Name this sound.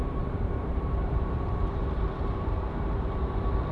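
crow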